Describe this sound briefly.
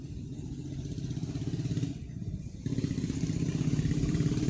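A steady low outdoor rumble.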